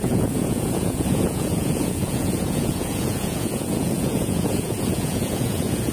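Steady wind buffeting the microphone, mixed with the wash of sea water around a boat: an even rushing noise with no distinct events.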